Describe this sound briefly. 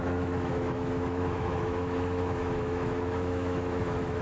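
Speedboat engine running at a constant speed with a steady drone, over a rush of wind and water noise.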